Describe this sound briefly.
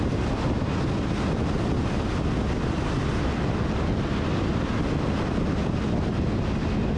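Steady rush of wind buffeting a motorcycle rider's camera microphone while riding at highway speed, mixed with road and engine noise.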